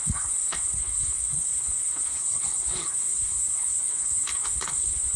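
Steady high-pitched drone of insects in dry bush, with scattered low thumps and a few sharp clicks, two close together near the end.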